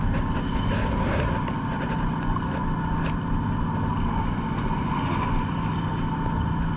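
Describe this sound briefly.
Fishing boat's engine running steadily: an even low drone with a faint higher hum.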